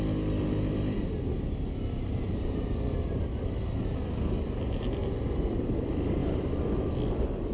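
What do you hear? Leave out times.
Yamaha Grizzly 700 quad's single-cylinder four-stroke engine heard from on board while riding over sand, the engine note rising and falling with the throttle.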